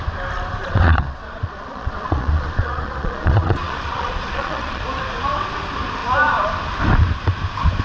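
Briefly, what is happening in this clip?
Swimmers in wetsuits splashing through a canyon pool against the steady rush of a swollen river, with short indistinct voices now and then.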